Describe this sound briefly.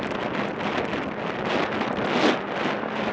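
Snowmobile riding at speed, its engine giving a steady drone under heavy wind buffeting on the microphone.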